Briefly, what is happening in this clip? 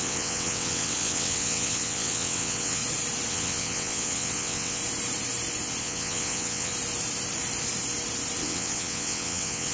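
Cup-fed compressed-air paint spray gun hissing steadily as it sprays paint.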